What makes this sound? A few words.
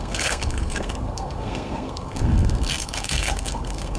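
card pack wrapper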